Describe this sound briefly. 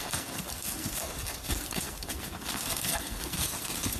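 Footsteps of a dog and a walker crunching and rustling through dry fallen leaves and twigs: faint scattered crackles with a few sharper snaps.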